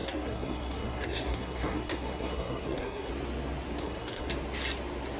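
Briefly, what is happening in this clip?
Sharp metallic clicks of .357/.38 cartridges being thumbed through the loading gate into the magazine tube of a Rossi lever-action rifle.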